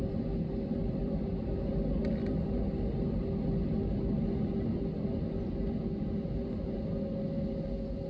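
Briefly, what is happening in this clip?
Steady low rumble and constant hum of a waiting jet airliner's running engines and air systems, heard inside its cabin.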